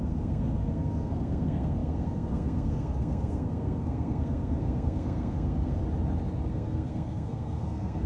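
Steady low rumble of a bus travelling at speed, heard from inside the passenger cabin: engine and road noise.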